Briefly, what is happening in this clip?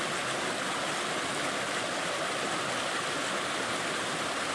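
Small rocky stream spilling over boulders in a low cascade into a pool: a steady, even splashing of running water with no breaks.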